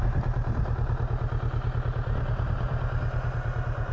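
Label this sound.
motorcycle engine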